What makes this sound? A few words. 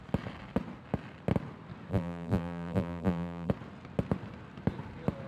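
fireworks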